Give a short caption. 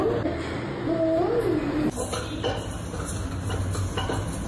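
Stainless steel plate clinking and knocking as ingredients are set down on it: a handful of sharp metal knocks.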